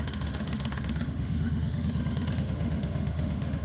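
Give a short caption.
Road traffic passing close.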